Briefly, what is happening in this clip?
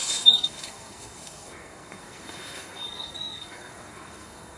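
Soft rustling and scuffing of a landing net on a fabric unhooking mat.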